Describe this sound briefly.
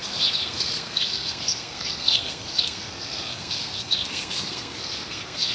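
Small birds chirping on and off throughout: many short, high calls over a faint outdoor hiss.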